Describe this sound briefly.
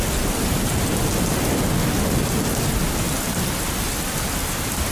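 Steady rain with thunder.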